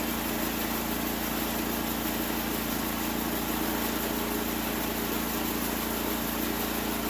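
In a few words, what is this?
sawmill engine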